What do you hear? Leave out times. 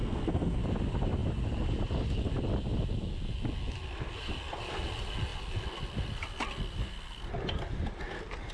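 Steady wind rush on the microphone of a cyclocross bike ridden at speed, with frequent clicks and rattles from the bike as it runs over rough ground.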